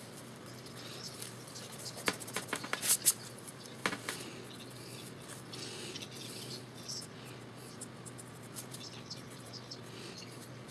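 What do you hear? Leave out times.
Pencil on sketchbook paper: small scratches and sharp taps in short clusters of clicks, over a steady low hum and hiss.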